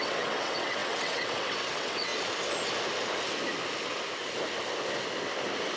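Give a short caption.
Heavy earthmoving machinery, a dump truck and a crawler bulldozer, working steadily, with a dense, even mechanical noise throughout.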